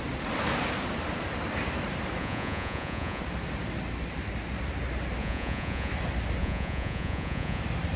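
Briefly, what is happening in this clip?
Rough sea surf breaking continuously on the shore: a steady rush of crashing waves that swells louder now and then.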